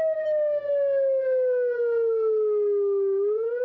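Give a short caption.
Fyr-Fyter Penetrator police siren on its wail.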